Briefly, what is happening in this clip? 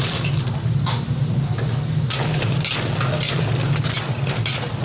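Metal spatulas scraping and clinking against a large steel wok as crisp fried chicken pieces are tossed through sticky sweet-and-sour sauce.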